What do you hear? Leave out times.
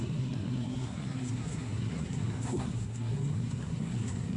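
A steady low motor drone, like an engine running, holding level throughout, with faint high ticks over it.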